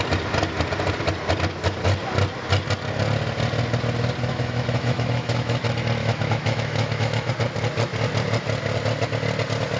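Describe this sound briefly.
Diesel engine of a modified Valtra pulling tractor with an AGCO Power badge, running loud.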